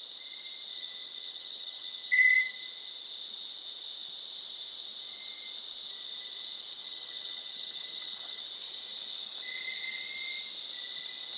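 Night insect chorus of crickets trilling steadily at a high pitch. About two and a half seconds in comes a short, louder chirping call. Later there is one sharp brief tick.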